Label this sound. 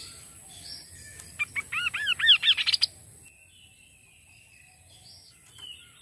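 babbler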